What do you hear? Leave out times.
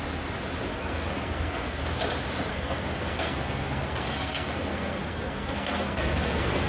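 City street ambience.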